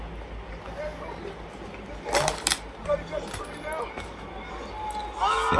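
A brief cluster of metallic clinks about two and a half seconds in, from the metal plates of a replica WWE championship belt as it is handled and turned around, over faint background voices. A man's drawn-out exclamation starts near the end.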